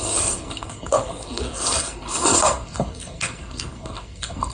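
Two people eating instant noodles: slurping and chewing, with soft wet clicks and a few sharper smacks.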